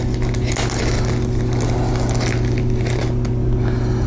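Small plastic component bag crinkling and crackling as it is handled and opened to get resistors out, with one sharper crackle a little under a second in. A steady low hum runs underneath.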